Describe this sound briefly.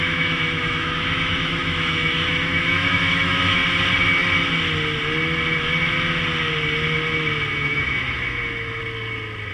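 Ski-Doo Summit 850 E-TEC two-stroke snowmobile running at a steady speed, its engine note wavering a little.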